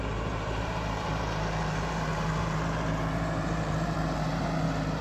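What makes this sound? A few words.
tractor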